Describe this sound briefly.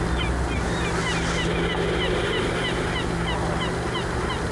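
A flock of birds calling without a break.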